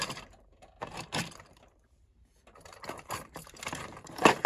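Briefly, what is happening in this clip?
Hard plastic toy train pieces being handled inside a toy engine shed: a run of knocks, scrapes and rattles in bursts.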